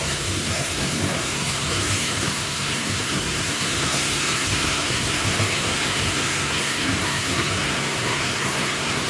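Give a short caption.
Freshly washed, still-wet chickpea leaves steaming and hissing in a hot pan.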